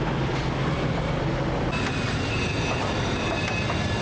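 Steady, loud street noise with passing vehicle traffic. About two seconds in, the background changes abruptly and a few faint clinks and clicks come through.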